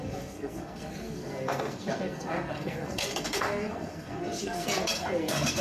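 Boston cocktail shaker, a metal tin and a mixing glass, clinking and knocking as it is handled, with a few separate sharp clinks rather than a steady shaking rhythm.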